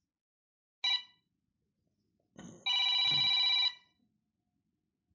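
A telephone ringing for an incoming call: one short ring about half a second in, then a longer ring of about a second starting around two and a half seconds in.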